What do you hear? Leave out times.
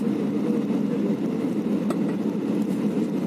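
Cabin noise of an Airbus A319 airliner landing.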